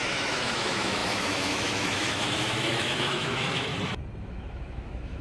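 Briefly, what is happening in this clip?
A formation of twin-engine AT-3 jet trainers flying overhead.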